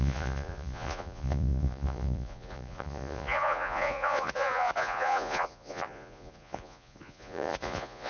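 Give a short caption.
Low rumbling noise.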